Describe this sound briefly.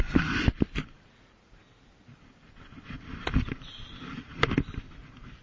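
Movement noise on a chest-mounted action camera.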